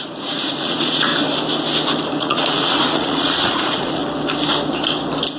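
Paper napkins being crumpled and handled: a continuous crinkling with a few sharper crackles.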